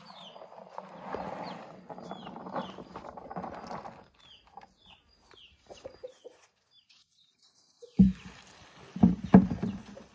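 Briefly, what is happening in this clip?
Shea nuts rattling as they are tipped out of a plastic bucket onto bare ground, in two pourings, with birds chirping over it. Later come two or three loud thumps, the loudest sounds here, as the emptied bucket is set down.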